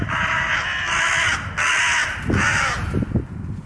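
A hooded crow giving a series of harsh caws, mobbing a kitten that has climbed after it: about four rough calls, the first long one lasting over a second, the last about three seconds in.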